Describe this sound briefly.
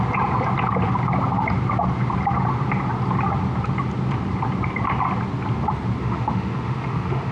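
Water lapping and gurgling against a kayak's plastic hull as it glides on a river.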